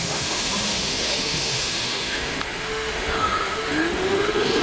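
Splash-pad fountain jets spraying water, a steady rushing hiss. About three and a half seconds in, a held tone rises in pitch and stays on.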